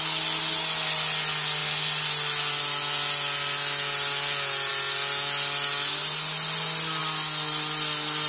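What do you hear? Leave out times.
Angle grinder with a cloth buffing pad running steadily while polishing a chrome motorcycle exhaust.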